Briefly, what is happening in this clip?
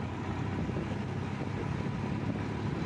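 Sonalika DI-50 RX tractor's diesel engine running steadily as the tractor drives along, heard from on board.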